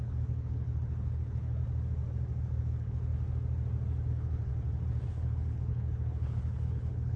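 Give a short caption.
An engine running steadily with a loud, low drone.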